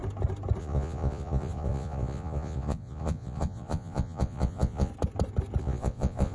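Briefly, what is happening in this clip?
Lister D single-cylinder stationary engine running, with a steady rapid exhaust beat.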